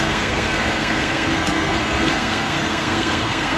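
Steady outdoor background noise with a faint low hum running under it and a few faint ticks.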